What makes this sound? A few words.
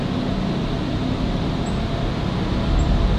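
rumble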